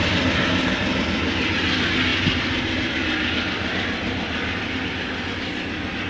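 GE P42 diesel locomotive pushing a departing passenger train away under power, its engine running steadily with wheel and rail noise, fading slowly as it recedes.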